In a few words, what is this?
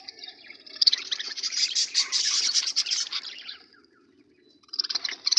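budgerigar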